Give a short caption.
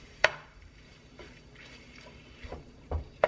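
A wooden spatula knocking and scraping against a nonstick frying pan while breaking up ground beef.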